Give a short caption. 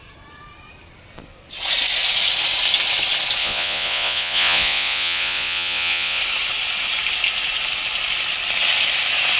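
Bata fish pieces, rubbed with salt and turmeric, frying in hot mustard oil in a wok.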